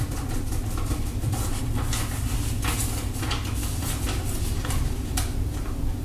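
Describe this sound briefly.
A sheet of origami paper rustling and crackling as it is folded and creased by hand, in irregular clusters of crisp crinkles, over a faint steady low hum.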